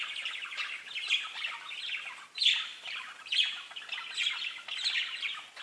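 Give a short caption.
Several pet budgerigars chirping.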